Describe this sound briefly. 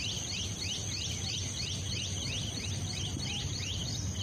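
Open-air ambience of birds chirping over a steady high insect drone.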